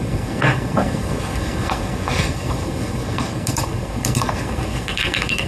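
Keystrokes on an E7-V2 mechanical keyboard with an aluminum plate, Tropical switches lubed with Krytox 205g0, and GeekArk BOW keycaps: a sharp click under half a second in, a few scattered presses, then a quick run of typing near the end.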